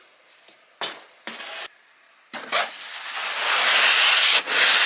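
Cardboard shipping box being handled and opened: two short scrapes about a second in, then a longer scraping rustle of cardboard that grows louder over the second half.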